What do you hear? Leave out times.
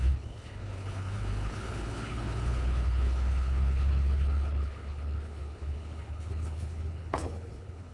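Pot of tom kha gai soup at the boil under a glass lid.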